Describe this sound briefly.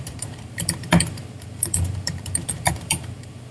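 Typing on a computer keyboard.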